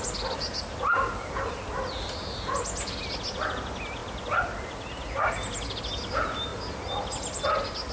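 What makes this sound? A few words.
animal calls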